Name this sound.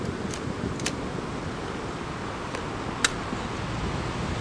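wind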